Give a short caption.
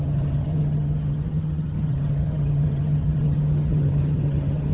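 Audi car's engine and road noise heard from inside the cabin while lapping a race circuit under hard driving.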